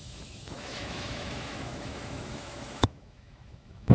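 Heavy monsoon rain falling as a steady hiss. About three seconds in, a sharp click cuts it off suddenly.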